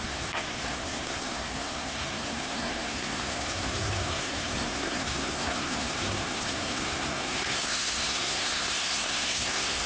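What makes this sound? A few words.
frying food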